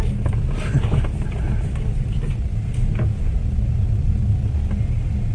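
Steady low rumble in a stopped train carriage, with a few faint clicks.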